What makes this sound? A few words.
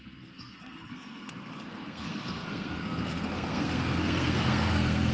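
vehicle engine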